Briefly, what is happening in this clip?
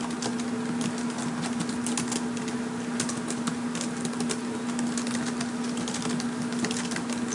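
Typing on a keyboard: irregular runs of soft key clicks, with a steady hum underneath.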